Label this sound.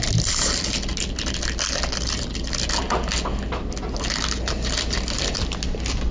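card pack wrapper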